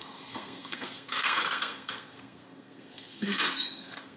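Kitchen items being rummaged through and moved: two clattering bursts, about a second in and again after three seconds, the second ending in a short high ring.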